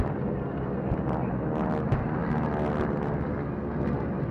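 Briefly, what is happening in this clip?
Radial-engined propeller warbirds droning overhead as they make their passes, with a few sharp pops and thumps from the pyrotechnic ground explosions of the mock raid.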